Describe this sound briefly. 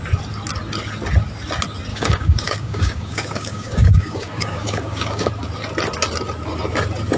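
Hands working a white plastic pipe spool.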